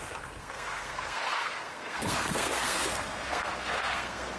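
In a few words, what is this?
water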